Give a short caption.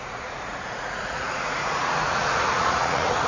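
Road traffic: cars passing on the road, a wide rush of tyre and engine noise that swells and fades several times.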